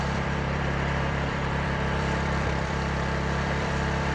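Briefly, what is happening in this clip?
Table circular saw running steadily while ripping timber.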